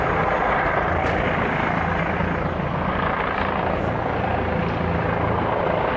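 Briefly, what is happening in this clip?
Police helicopter circling overhead.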